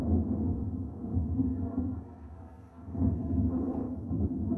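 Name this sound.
jet engine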